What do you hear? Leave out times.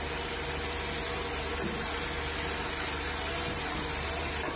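Heavy diesel engine running steadily, a constant low drone under a strong hiss, with a few faint knocks.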